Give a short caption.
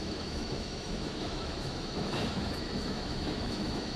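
R44 subway car running at speed, heard from inside the car: a steady, loud rumble of the wheels on the rails with a high, steady whine over it.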